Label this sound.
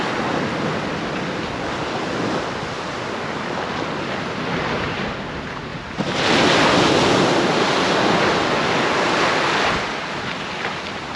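sea waves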